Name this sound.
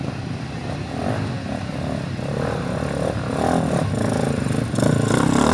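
motorcycle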